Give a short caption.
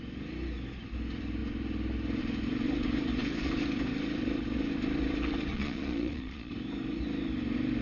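KTM 990 Adventure's V-twin engine running at low revs, its note wavering up and down with the throttle as the motorcycle works slowly up a steep, rocky trail.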